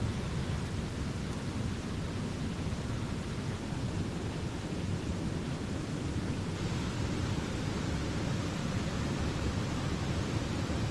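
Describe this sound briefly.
River water rushing over rocks: a loud, steady, even roar of flowing water that does not change.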